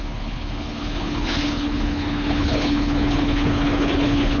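Ford Bronco Sport SUV driving along a dirt track: a steady engine drone over a low rumble. It grows a little louder after about a second as the vehicle comes closer.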